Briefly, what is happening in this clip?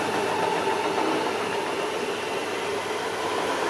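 A DB class 440 electric multiple unit passing close at speed: a steady rush and rumble of wheels on rail, with a faint electric whine from the motors.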